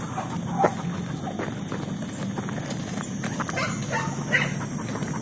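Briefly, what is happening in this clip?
Dogs giving short whines now and then, while steps and paws scuff on dry gravelly ground.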